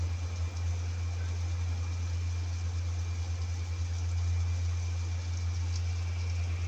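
A steady low motor hum, unchanging throughout, with an even hiss and a faint high whine above it.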